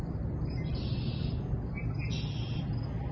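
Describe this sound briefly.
Evening outdoor ambience.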